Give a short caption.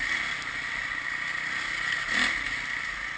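A vehicle driving along, its engine running and its pitch rising and falling with the throttle, over steady road noise. Sharp clattering knocks come now and then.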